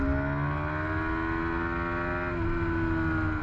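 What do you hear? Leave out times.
Engine of the vehicle carrying the camera under way on the road, its pitch climbing and falling back with the throttle.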